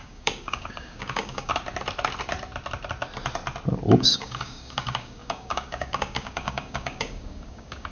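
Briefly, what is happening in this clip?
Computer keyboard typing: quick, irregular runs of keystrokes with short pauses, fairly faint.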